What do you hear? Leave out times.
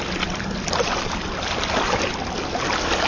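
Someone wading quickly through a river, the water swishing and splashing against the legs in uneven surges with each stride. A steady low hum runs underneath.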